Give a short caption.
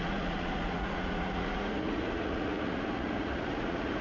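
Vauxhall Omega's 3.2-litre 24-valve V6 running steadily while the car is driven, picked up close to its K&N air filter, with the engine note shifting up and down a little a few times.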